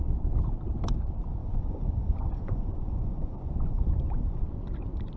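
Wind buffeting the microphone and water lapping against a kayak, a steady low rumble with a few faint clicks, the clearest about half a second in.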